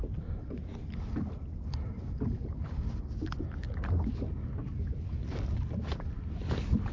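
Wind buffeting the microphone on a small open boat, a steady low rumble, with scattered light clicks and taps as a squid head is worked onto a fishing hook.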